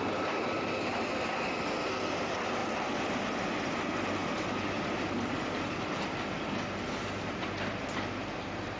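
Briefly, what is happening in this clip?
Express passenger train's coaches rolling out over station pointwork: rapid wheel clicks over rail joints and short, high flange squeals.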